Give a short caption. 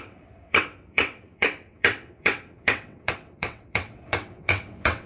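Hammer blows on a Holden V8 pushrod used as a drift, driving the layshaft out of a Holden M20/M21 four-speed gearbox case.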